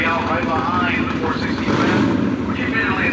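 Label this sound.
drag motorcycle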